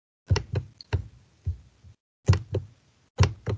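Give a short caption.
Computer mouse clicking: about twenty short, sharp clicks in irregular clusters of two or three, with brief silent gaps between them.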